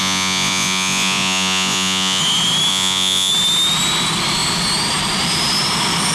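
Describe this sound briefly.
Bell UH-1 Huey's turbine engine starting up.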